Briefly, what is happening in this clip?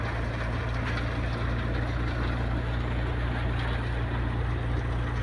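Groundnut thresher running under load as groundnut plants are fed through it.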